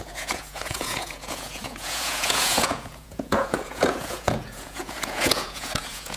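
Cardboard phone packaging being handled: the inner box slides out of its paper sleeve with a scraping hiss about two seconds in, among scattered clicks and knocks as the cardboard is gripped and its flaps are opened.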